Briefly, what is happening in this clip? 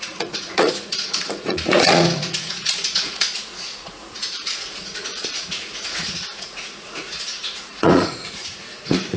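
Clicks, knocks and clatter as a bread machine is opened and its metal baking pan is lifted out and set down on a wooden counter.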